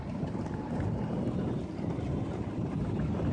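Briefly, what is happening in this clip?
Wind buffeting the microphone on a moving motorbike, a steady fluttering rush over the noise of road traffic.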